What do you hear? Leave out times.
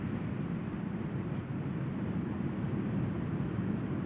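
Ocean surf on a sandy beach: a steady, low rush with no separate wave crashes standing out.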